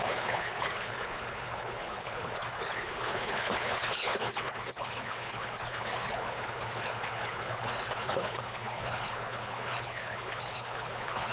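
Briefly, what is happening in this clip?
Birds calling over a steady background noise, like an outdoor farmyard ambience.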